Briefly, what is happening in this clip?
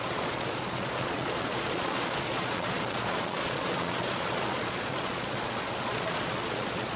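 Floodwater rushing over a concrete causeway and down a flooded creek: fast-flowing water making a steady, even rushing sound.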